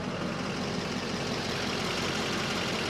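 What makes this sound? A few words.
vehicle engine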